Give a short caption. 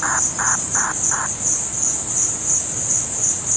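Night insects calling: a steady, high-pitched cricket trill throughout.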